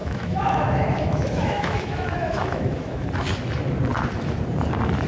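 Footsteps crunching on a gravel and debris floor, with scattered short clicks and one sharper crack about four seconds in, over a steady low rumble. A faint voice is heard between about a half and two seconds in.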